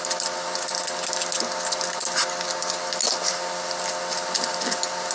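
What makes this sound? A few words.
knife carving wood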